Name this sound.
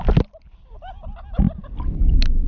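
water splashing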